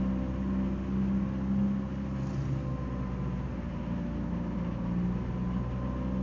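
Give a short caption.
Motor vehicle engine running steadily at low speed with tyre and road noise, heard from a vehicle following close behind a truck.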